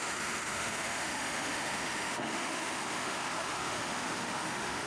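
Loaded Hino truck's diesel engine pulling steadily uphill as the truck passes close by, with a constant rushing noise over the engine. There is one short knock about two and a half seconds in.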